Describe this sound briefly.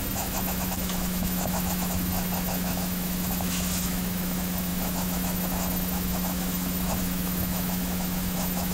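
Pencil scratching on paper in quick, short sketching strokes, faint.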